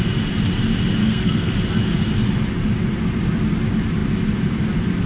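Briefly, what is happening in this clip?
Jet airliner cabin noise while taxiing: the engines running at low power under a steady low rumble.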